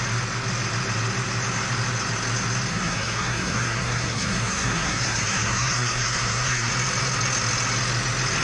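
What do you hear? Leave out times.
Heavy farm vehicle's diesel engine running steadily at idle.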